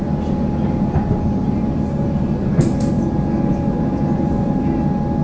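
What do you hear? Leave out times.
Cabin noise inside a Comeng electric suburban train pulling away and picking up speed: a steady running rumble and hum, with a motor whine that rises in pitch.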